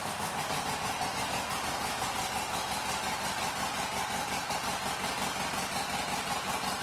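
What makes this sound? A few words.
motorcycle engine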